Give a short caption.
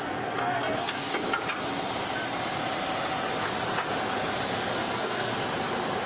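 Engine running steadily with a constant whine over it, and a few sharp knocks.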